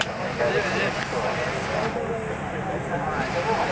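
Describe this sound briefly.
Indistinct chatter of passengers inside a Boeing 777 cabin, over steady cabin noise.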